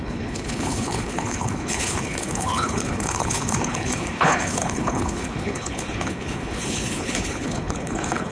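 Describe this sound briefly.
Water pouring in a thin stream from a kettle into a ceramic mug.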